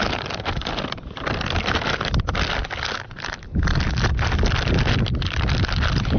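Wind buffeting the microphone in gusts, with a plastic bag crinkling and rustling as it is handled.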